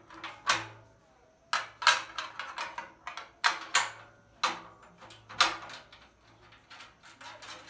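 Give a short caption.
Irregular metal clinks, knocks and scrapes as the foot pedal plate is bolted onto the steel crossbar of an industrial sewing machine stand, with bolts and nuts being fitted by hand.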